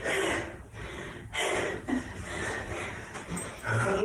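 A person breathing hard after a set of exercise reps: two sharp, gasping exhales in the first two seconds, then quieter panting.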